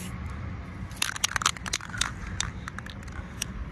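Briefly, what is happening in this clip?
Aerosol spray-paint can spraying in many short bursts of hiss.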